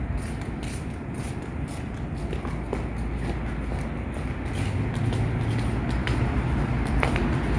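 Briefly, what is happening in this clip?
City street ambience: a steady low hum of distant traffic, with the walker's footsteps on the paving.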